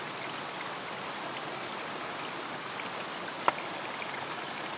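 Homemade bamboo shishi-odoshi working over a trickling stream: water runs steadily, and about two-thirds of the way through the bamboo tube knocks once with a single sharp clack as it tips.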